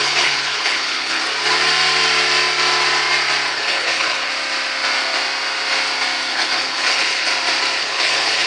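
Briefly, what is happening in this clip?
Hyundai Accent's four-cylinder engine running at raised revs while it burns off a Seafoam engine-cleaner treatment, blowing thick white exhaust smoke. The engine speed steps up and down a few times over a steady hiss.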